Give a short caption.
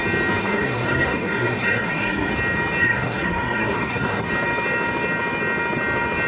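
Freight train rolling through a grade crossing, with the crossing bells ringing steadily over the rumble and clatter of the cars.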